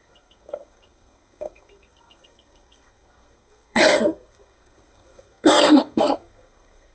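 A woman coughing: a pair of coughs about three and a half seconds in, then another pair about a second and a half later.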